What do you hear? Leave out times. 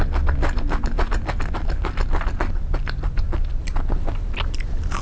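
Crunchy chewing of deep-fried shrimp toast (menbosha), close to a clip-on microphone: a steady crackle of small crunches, with a few louder crunching bites along the way.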